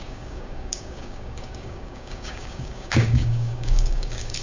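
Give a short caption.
Trading cards and their packaging being handled on a table: a few short bursts of crinkling and rustling.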